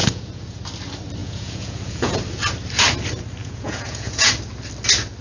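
Nylon trammel netting rustling and snapping as it is pulled taut and cut through mesh by mesh with a knife: about half a dozen short, sharp swishes, roughly a second apart.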